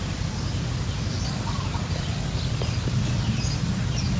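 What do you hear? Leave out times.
Steady low rumble with scattered faint chirps.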